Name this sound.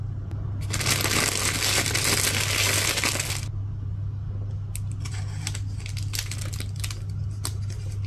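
plastic wrap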